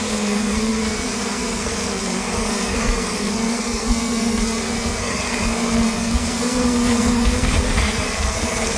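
Steady drone of a fishing boat's engine and deck machinery, a continuous pitched hum, with uneven low rumble of wind buffeting the microphone on the open deck.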